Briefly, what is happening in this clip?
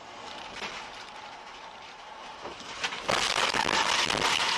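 Car driving with steady road noise heard from inside.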